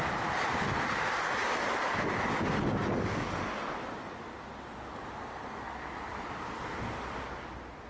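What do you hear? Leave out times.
Road traffic: a vehicle going past.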